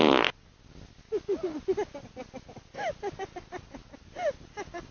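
A giraffe breaking wind: one loud, buzzy fart lasting about half a second at the very start, followed by a run of short, quieter pitched sounds.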